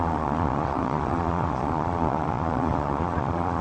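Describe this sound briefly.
Interior of a moving SMRT C151 metro train: a steady rumble of wheels on rail and running noise.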